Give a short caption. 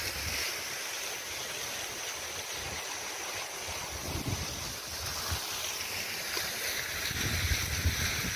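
Wind in a snowstorm: a steady hiss with gusts buffeting the microphone in low rumbles.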